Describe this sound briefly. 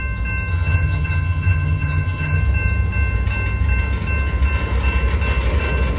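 Covered hopper cars rolling slowly over a road grade crossing.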